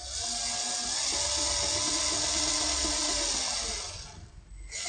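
Lego Mindstorms NXT servo motors whirring through their gear trains, with their speed set by the tilt of a phone. The whir fades out about four seconds in and starts up again just before the end.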